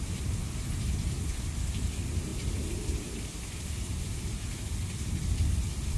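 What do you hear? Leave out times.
Heavy rain pouring steadily, with water streaming off the edge of a porch roof.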